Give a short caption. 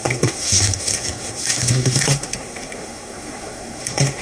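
Hands handling a homemade 4-inch paper firework shell.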